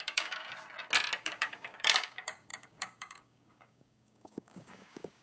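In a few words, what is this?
marble run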